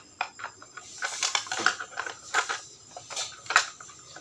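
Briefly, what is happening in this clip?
Irregular clicks and knocks of a black plastic device casing being handled and fiddled with by hand.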